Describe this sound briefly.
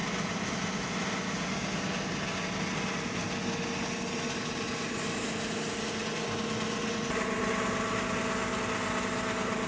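Mini copper wire granulator running steadily: a constant machine hum with a broad whirring hiss over it, shifting slightly in tone a few times.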